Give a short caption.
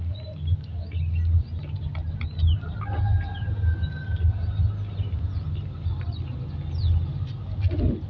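Newborn puppies suckling at their mother, with faint high squeaks and soft clicks over a low steady hum.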